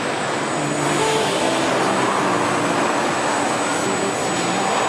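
Car body shop noise: KUKA industrial robot arms moving, over a loud steady hiss of machinery. Short tones step up and down in pitch every fraction of a second, and the hiss swells about a second in.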